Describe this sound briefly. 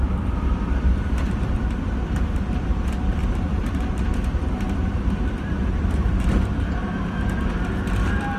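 Mercedes-Benz Travego coach's diesel engine running under way, a steady low drone heard from the driver's seat in the cab.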